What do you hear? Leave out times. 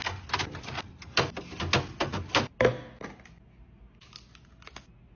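Groceries handled and set down on a wooden table.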